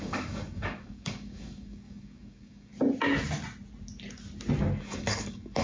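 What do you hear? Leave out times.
Crab legs and shells being handled and cracked while eating: scattered short clicks, cracks and rustling.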